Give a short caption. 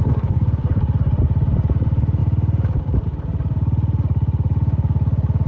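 Honda motorcycle engine running steadily under way, its exhaust pulse dense and even.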